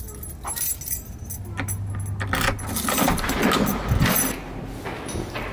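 Keys jangling, with scattered clicks and knocks.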